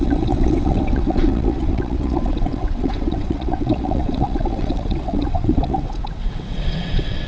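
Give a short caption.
A scuba diver breathing through a regulator underwater: a long exhale of bubbles gurgling.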